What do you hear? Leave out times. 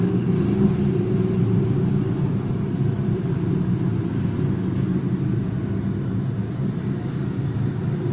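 Road traffic noise: a steady low rumble of passing engines.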